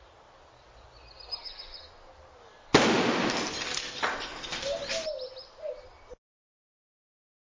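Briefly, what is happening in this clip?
Birds chirping over quiet outdoor background noise.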